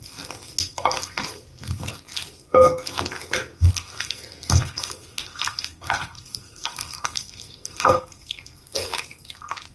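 Hands squishing and kneading chicken pieces in a wet yogurt-and-spice marinade in a glass bowl: irregular wet squelches, the loudest about three seconds in.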